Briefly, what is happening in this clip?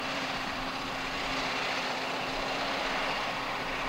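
New Holland tractor's diesel engine running steadily as it pulls a silage trailer along a rough farm track.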